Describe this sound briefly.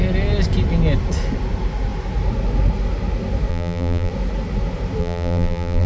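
Steady road and engine noise inside the cab of a 2019 Ford Ranger cruising on the highway at about 53 mph, a constant low rumble.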